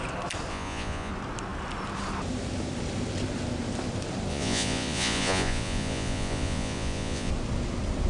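A steady, low outdoor rumble with no voices. There is a single sharp click about half a second in, and a faint steady hum comes in about two and a half seconds in.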